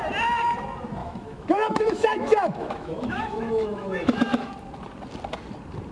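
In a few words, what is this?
shouting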